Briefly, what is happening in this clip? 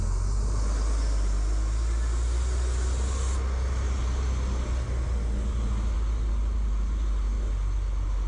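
Motorcycle riding through road traffic past large trucks.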